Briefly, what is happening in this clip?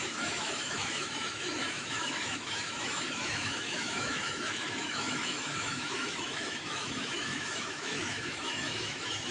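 Plastic tape extrusion and winding machines running: a steady mechanical whir and hiss with a faint high whine.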